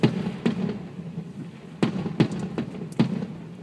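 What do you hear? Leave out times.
Aerial firework shells bursting in a string of sharp bangs, each trailing off in an echoing rumble.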